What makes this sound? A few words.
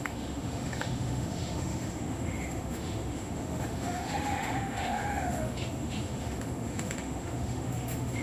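rooster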